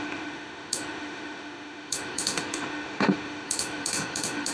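Computer keyboard and mouse clicks: a single click about a second in, a short run of clicks around two seconds in, one louder knock just past three seconds, then a quick string of clicks near the end, over a faint steady hum.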